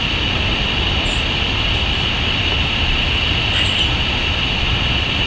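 Steady outdoor background noise: a low rumble under a constant high-pitched hiss or buzz, with two faint short high chirps, one about a second in and one around four seconds.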